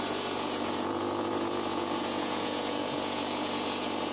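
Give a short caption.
Bench grinder motor running steadily, with a part held against its spinning disc wheel.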